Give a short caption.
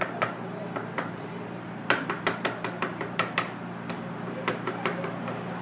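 Kitchen knife chopping and mincing soft fish on a plastic cutting board.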